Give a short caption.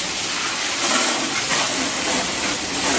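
Pressure washer spraying water against the inside of a livestock trailer.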